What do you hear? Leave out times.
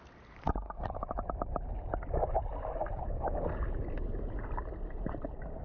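Sea water gurgling and sloshing, heavily muffled, with the microphone dipped under the water.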